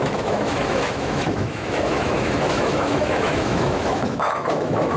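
Bowling alley din: a steady rumble of bowling balls rolling down the wooden lanes, with the clatter of the lanes and pinsetters all around.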